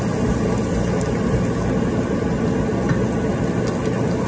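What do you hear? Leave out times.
Minced garlic sizzling gently in oil in a nonstick frying pan, over a steady low hum.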